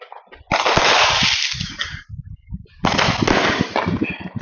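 Aerial fireworks going off: a sharp bang about a second in and another about three seconds in, each followed by a second or so of dense crackling that fades. A further bang comes near the end.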